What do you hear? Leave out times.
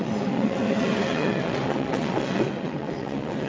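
Double-stack container train's steel-wheeled well cars rolling past: a steady rumble with repeated clickety-clack as the wheel sets cross rail joints.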